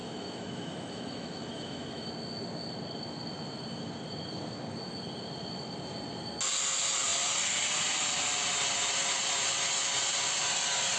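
A quiet background with faint steady high tones. About six and a half seconds in, it cuts abruptly to an angle grinder running against steel: a loud, steady hiss with a constant whine. The disc is grinding the face of a C-purlin roll-forming cutting blade to level it, repairing a blade that had been jamming.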